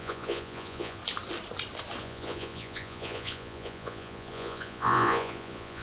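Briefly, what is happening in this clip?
Close-up eating sounds of fried fish and rice being chewed: small wet clicks and smacks, scattered and irregular.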